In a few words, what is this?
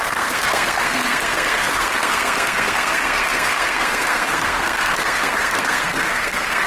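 applause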